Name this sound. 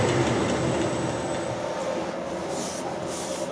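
rag wiping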